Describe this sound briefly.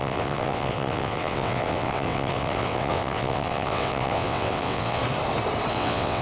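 Container flat wagons of a freight train rolling past on steel rails.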